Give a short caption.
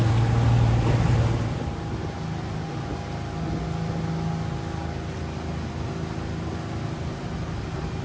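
Motorboat engine running steadily under way.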